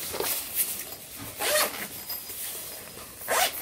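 Pencil scratching across sketchbook paper in a few short strokes, a zip-like rasp each time.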